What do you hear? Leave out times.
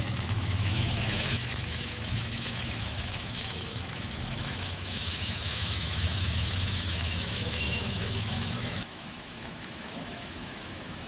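Banana flower pakora patties sizzling as they shallow-fry in hot oil in a pan: a steady frying hiss with a low hum underneath at times.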